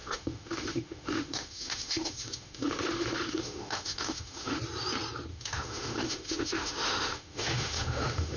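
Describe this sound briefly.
Dry MRE crackers being crumbled between the fingers: a faint, irregular crackle of small snaps and crunches.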